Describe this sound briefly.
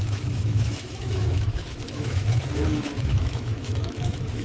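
Ceiling fan running with a steady low rumble, under the crinkling of a white paper food wrapper being handled and opened.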